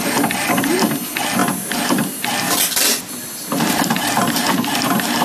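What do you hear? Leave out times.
T-shirt printing machine running with a steady mechanical clatter of small ticks.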